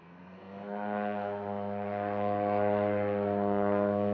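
A de Havilland DHC-2 Beaver floatplane's nine-cylinder radial engine and propeller. It swells over about the first second, then holds a loud, steady drone.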